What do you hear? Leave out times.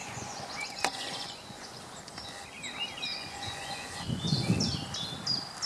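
Songbirds singing many short, falling chirps.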